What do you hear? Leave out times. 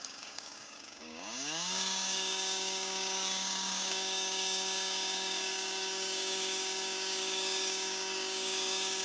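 Gas-powered handheld earth auger.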